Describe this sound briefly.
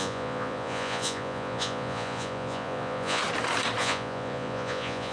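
Hand mixing sliced onions coated in gram flour in an aluminium pot.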